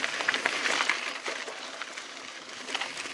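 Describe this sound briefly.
Mountain bike rolling along a dirt and gravel trail: tyres crunching over the ground, with frequent sharp clicks and rattles from the bike.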